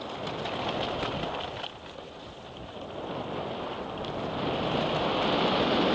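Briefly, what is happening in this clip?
Rush of wind on the microphone and a mountain bike's tyres rolling fast over a dirt and gravel trail, with a few sharp clicks and rattles from the bike.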